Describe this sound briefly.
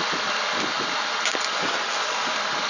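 A small screwdriver working the screws out of a plastic remote control's battery cover: light clicks and ticks.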